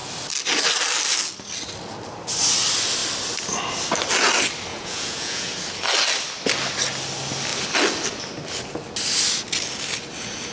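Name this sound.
masking tape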